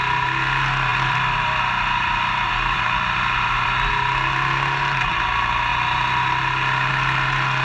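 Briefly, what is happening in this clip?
Motorcycle engine running steadily at road speed, with wind and road noise. The engine note shifts a few times.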